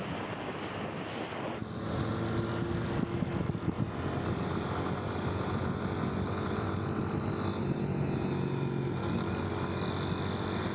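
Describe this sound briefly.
Motorcycle engine running at road speed, its pitch drifting up and down with the throttle, under heavy wind rush on the microphone.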